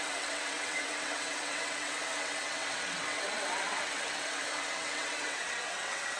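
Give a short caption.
Hand-held hair dryer switched on and blowing steadily.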